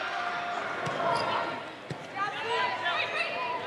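Indoor volleyball rally: a few sharp slaps of the ball being served and played over a steady arena crowd hubbub. Shouting voices rise about halfway through.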